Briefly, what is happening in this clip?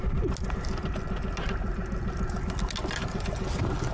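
Boat motor running steadily with a low hum.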